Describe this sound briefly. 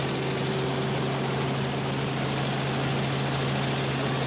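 Helicopter cabin noise in flight: the steady drone of the rotor and engine, with a strong low hum over a wide hiss.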